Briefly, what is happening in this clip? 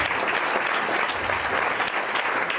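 A congregation applauding: many hands clapping in a dense, steady round.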